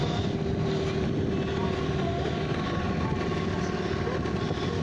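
Small motorboat's engine running steadily under way, a constant drone with a steady hum, mixed with water and wind noise.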